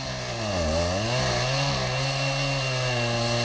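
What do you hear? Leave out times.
Husqvarna 3120 XP chainsaw, a large two-stroke saw, running at high revs while cutting into the base of a big burnt tree trunk.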